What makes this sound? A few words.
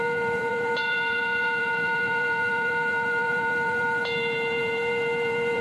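river, bell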